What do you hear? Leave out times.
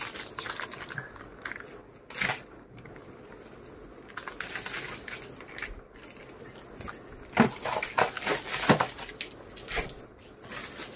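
Plastic packaging rustling and crinkling as it is handled, with scattered light taps and clicks.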